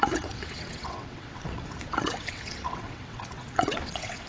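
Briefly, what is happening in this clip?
Diesel pouring from a plastic jug's spout into a new spin-on fuel filter, filling it before it is fitted.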